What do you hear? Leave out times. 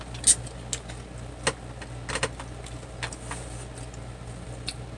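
Irregular small clicks and taps of eating at a table: a fork on a plate, chewing, and a plastic drink bottle being twisted open and handled.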